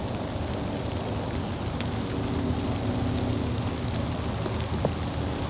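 Rain falling steadily: an even hiss with a few faint ticks.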